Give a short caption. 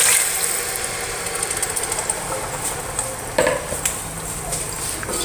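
Pandan water being poured into a hot steel pot of fried onions and spices.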